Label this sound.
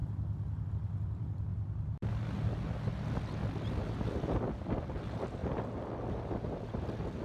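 airplane engine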